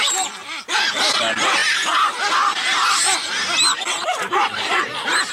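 A troop of baboons giving many overlapping harsh barks and calls at once: alarm calling at a leopard close among them.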